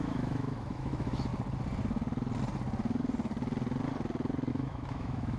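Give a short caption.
2007 KTM 450 EXC single-cylinder four-stroke enduro engine running under load, its revs rising and falling with the throttle, with a few brief knocks over rough ground.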